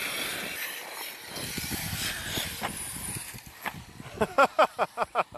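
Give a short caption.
Battery-electric 1/8-scale RC cars and trucks driving over a dirt track: a motor whine that rises and falls with the throttle over the hiss of tyres in loose dirt.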